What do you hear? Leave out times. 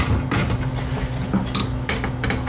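Irregular clicks and taps of a screwdriver and small metal and plastic parts on a VCR's chassis and tape mechanism as the front loading assembly is being taken off.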